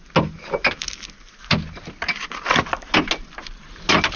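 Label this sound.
pickaxe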